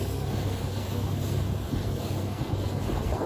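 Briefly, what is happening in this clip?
Motorboat underway: a steady low engine hum with water rushing past the hull and wind buffeting the microphone.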